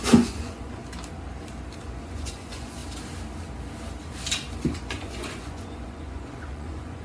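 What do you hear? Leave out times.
A few sharp thumps over a low steady hum.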